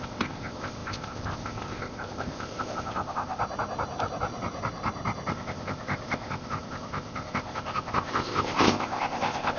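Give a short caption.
Dog panting fast and rhythmically.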